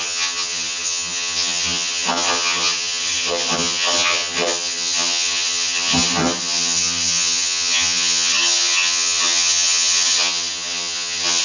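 Paneer slabs sizzling on a hot tawa over a gas flame, a steady high hiss that swells a little partway through. A spatula scrapes and taps against the pan as the pieces are laid in and turned.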